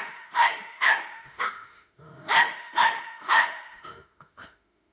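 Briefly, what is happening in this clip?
Eight-week-old Labrador retriever puppy barking at a door stop in short, sharp barks. The barks come in about five quick runs of several, with pauses between.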